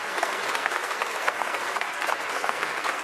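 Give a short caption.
Audience applauding.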